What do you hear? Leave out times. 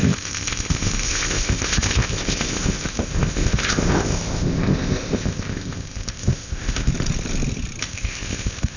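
Mountain bike riding down a dirt forest singletrack: a continuous rough rumble of tyres on dirt and the bike rattling over bumps, rising and falling with the terrain, with scattered sharp clatters.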